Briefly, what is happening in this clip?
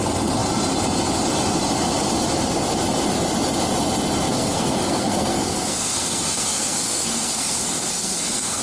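GWR Castle class steam locomotive and its train on the move.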